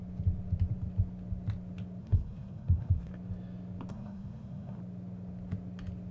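Light clicks and taps of hands handling the plastic air duster housing and its replacement cylindrical battery on a silicone work mat. There are two louder knocks about two and three seconds in, over a steady low hum.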